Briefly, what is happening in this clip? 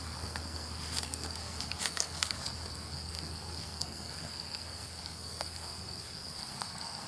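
Steady, high-pitched drone of forest insects, with a few scattered clicks and knocks.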